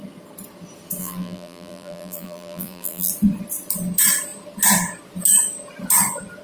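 Irregular sharp clicks, clinks and rustles as a strip of laminated film is handled and clamped into the metal screw grips of a tensile tester, louder in the second half. A steady faint electrical hum runs underneath.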